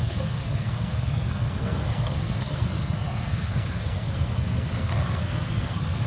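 A bird calling with short, high rising chirps, about two a second, over a steady low rumble.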